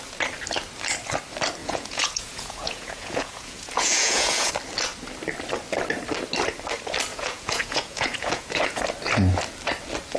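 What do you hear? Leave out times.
Close-miked eating.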